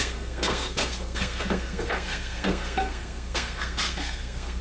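Scattered light knocks and clatter of wooden boards being sorted by hand, one board picked up, over a steady low hum.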